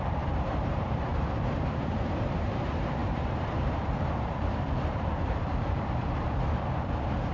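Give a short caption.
The passenger coaches of the 12659 Gurudev Express rush past at full speed, with the steady loud rumble and rattle of wheels on the rails.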